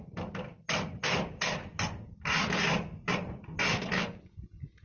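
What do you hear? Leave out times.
Cordless drill run in repeated short bursts, drilling into the steel framing at the edge of a fibre-cement wall panel.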